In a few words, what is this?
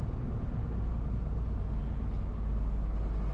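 truck engine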